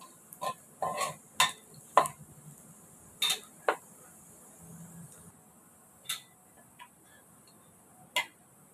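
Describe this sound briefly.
A metal spatula clinking in a wok while diced pork fat fries in its own oil.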